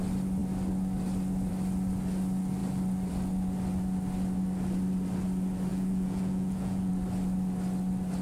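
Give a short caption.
Boat motor running at a steady speed, heard from aboard the moving boat: a constant low drone that holds one pitch throughout.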